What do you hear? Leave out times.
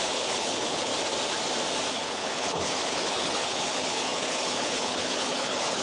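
Steady rush of water running in koi ponds.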